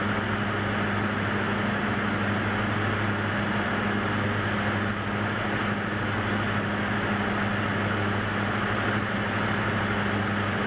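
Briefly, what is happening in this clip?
Single-engine light aircraft's engine and propeller running steadily in flight, heard from inside the cockpit as an even drone with a constant low hum.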